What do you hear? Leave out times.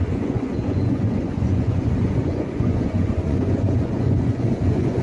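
Vehicle driving along a road: steady engine and road noise, with a few faint rising and falling whines and wind buffeting the microphone.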